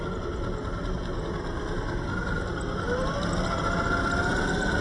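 Electric motor and geared drivetrain of a Traxxas TRX-4 RC crawler whining as it drives, the pitch rising about three seconds in as it speeds up.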